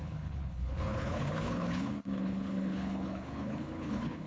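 Toyota rock crawler's engine revving hard on a ledge climb: the pitch rises about a second in, holds high, then drops back near the end, with a rush of noise as the revs climb.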